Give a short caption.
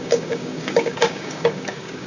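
Screwdriver turning the feed dog rock shaft pivot screw in the cast-iron bed of a Singer 66 sewing machine: a run of light, irregular metal clicks and ticks as the screw is run in.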